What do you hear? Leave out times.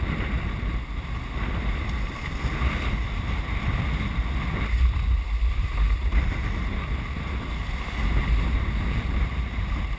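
Wind buffeting the microphone and water rushing along the hull of a Mini 6.50 racing sailboat under way at speed in a rough sea, swelling and easing in surges, with a faint steady tone underneath.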